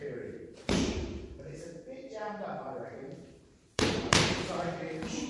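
Strikes smacking into focus mitts and a kick pad: one sharp smack about half a second in, then two more close together about three and a half seconds in, each echoing in the hall.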